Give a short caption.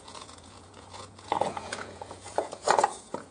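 Metal head cover of a Honda XL600V Transalp's front cylinder being wiggled and worked out by hand.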